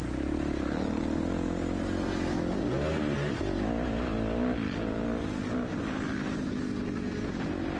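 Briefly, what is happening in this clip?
Motocross dirt bike engine under hard riding, its pitch rising and falling repeatedly as the throttle is worked and gears change, heard close up from the rider's helmet.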